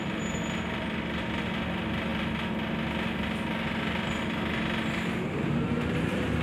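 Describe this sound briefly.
Cabin noise of a Scania articulated bus under way: a steady low engine drone over road rumble, its pitch shifting slightly now and then.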